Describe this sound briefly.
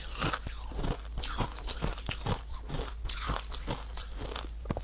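Shaved ice being bitten and chewed by mouth.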